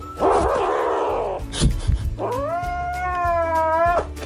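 Kitten yowling. A rough, breathy cry comes about half a second in, then a short sharp click, then one long, steady yowl of nearly two seconds that cuts off suddenly.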